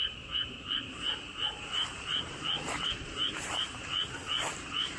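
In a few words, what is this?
frog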